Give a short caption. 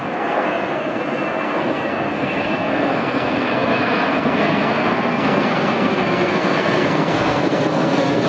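Boeing 747-400's four jet engines at takeoff thrust as it climbs out overhead.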